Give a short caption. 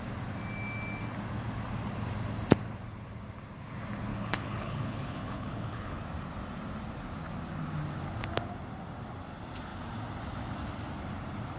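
Road traffic on a city street.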